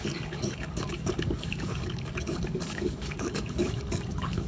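English bulldog licking and slurping water at the spout of a drinking fountain, with water trickling; a run of irregular wet lapping clicks.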